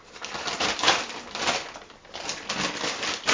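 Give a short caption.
Thick plastic bag crinkling and rustling in irregular bursts as it is pulled and worked off a new iron bench plane.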